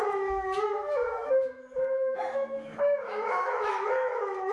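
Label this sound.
dog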